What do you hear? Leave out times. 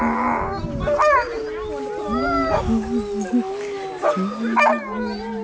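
Several Alaskan Malamute sled dogs howling and barking together: a long wavering howl held under repeated short barks and yips.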